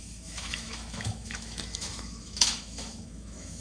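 Handling noise from a phone camera being moved away from a binocular eyepiece: a couple of light clicks or knocks, one about a second in and a sharper one past halfway, over a low steady rumble.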